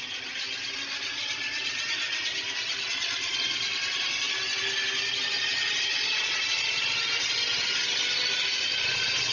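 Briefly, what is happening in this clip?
LEGO EV3 wind-turbine model's spinning propellers and gear trains whirring, a whine that rises slowly in pitch and grows louder as they speed up.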